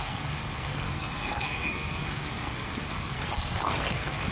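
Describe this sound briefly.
Horse trotting on a grass arena.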